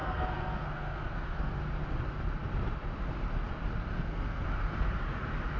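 Steady road and tyre noise with engine hum heard from inside a car driving at highway speed.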